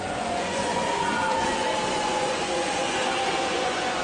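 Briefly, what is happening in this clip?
Kobe Municipal Subway 1000 series train arriving at a platform and braking.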